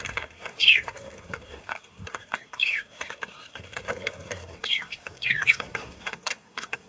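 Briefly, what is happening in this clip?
Budgerigars chirping in many short, quick downward-sweeping calls, with scattered sharp clicks among them.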